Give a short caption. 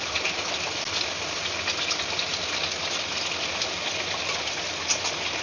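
Chicken and potato curry boiling hard in a wide pan: a steady bubbling hiss with scattered sharp pops and spits as bubbles burst.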